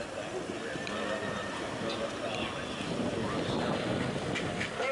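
Horse cantering on sand footing, its hoofbeats muffled in a steady rumble of open-air background noise. A voice starts near the end.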